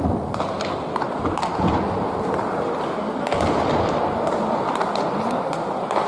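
Baseballs popping sharply into leather gloves during catch practice, about a dozen catches at uneven intervals, over steady background chatter.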